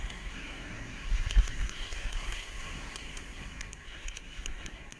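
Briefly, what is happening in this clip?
Skis sliding over snow, heard from the skier's own helmet camera: a steady scraping hiss with many small crackling clicks over low wind rumble on the microphone.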